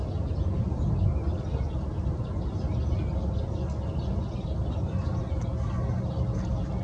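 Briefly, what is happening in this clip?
Open wetland ambience: a steady low rumble with a faint steady hum, and many short, faint bird chirps and calls scattered throughout.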